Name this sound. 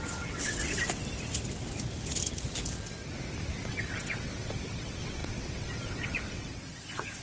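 bird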